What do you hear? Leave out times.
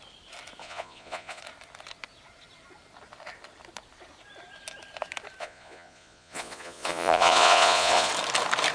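Dry kibble poured from a bag into a plastic bowl.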